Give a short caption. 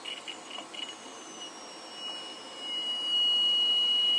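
Piezo buzzer on a homemade lemon-juice battery giving short, broken beeps as the lead is touched to the cell's screw.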